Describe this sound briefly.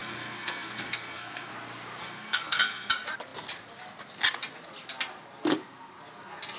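Metal utensils clinking and knocking against pots and dishes in scattered taps.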